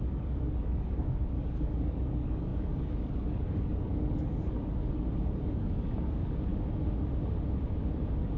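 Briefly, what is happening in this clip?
Steady road and engine noise inside the cabin of a car moving at highway speed.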